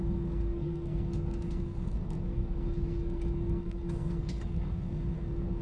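Steady low rumble of engines and air handling heard inside an Airbus A320 cabin on the ground, with a constant droning hum over it.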